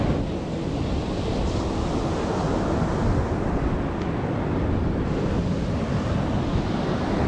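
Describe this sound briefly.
Ocean surf breaking on a sandy beach, a steady rushing wash, with wind buffeting the microphone. The sound shifts abruptly in level and tone a few times as the shots change.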